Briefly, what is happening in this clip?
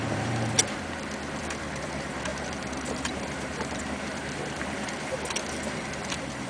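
V8 diesel engine of a 1991 GMC Suburban running steadily under light load, heard from inside the cab, with scattered light ticks and knocks.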